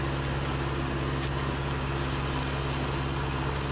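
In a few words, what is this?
skidder engine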